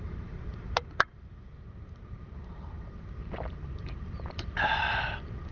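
Stainless-steel thermos and its metal cup being handled: two sharp clinks about a second in, over a steady low rumble. Near the end comes a brief rushing sound.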